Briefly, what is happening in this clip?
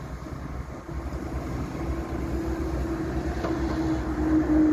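Cat 247B compact track loader's diesel engine running steadily as the machine drives and turns on its rubber tracks.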